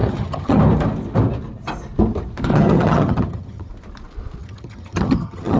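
Stacked sheets of tin being pried apart and shifted, scraping and clanking in three loud bouts.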